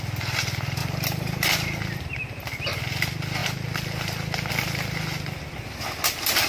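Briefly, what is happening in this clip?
Leaves and twigs rustling, with scrapes and sharp knocks and cracks, as a man climbs a tree trunk through the undergrowth.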